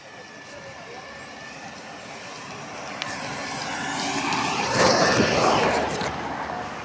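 A passing vehicle: it grows louder, is loudest about five seconds in, then fades.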